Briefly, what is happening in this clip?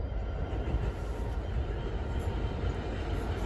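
GB Railfreight Class 66 diesel locomotive 66767, with its two-stroke V12 engine, approaching and passing at the head of an intermodal container train.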